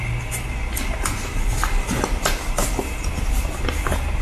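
A folded glossy paper leaflet being unfolded and flattened by hand: irregular light crackles and ticks of stiff paper.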